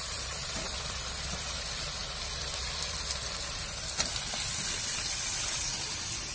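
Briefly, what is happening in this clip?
Chicken frying in hot oil and onion masala in a cooking pot, with a steady sizzle.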